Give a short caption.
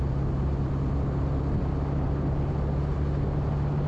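Motorcycle engine running steadily at cruising speed: a continuous low hum with rushing road and wind noise over it.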